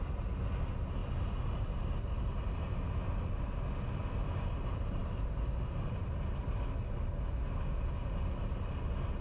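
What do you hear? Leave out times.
Inside the cab of a Volvo semi-truck cruising at highway speed: a steady, loud low drone from the diesel engine and tyres on the road, with faint steady hum tones above it.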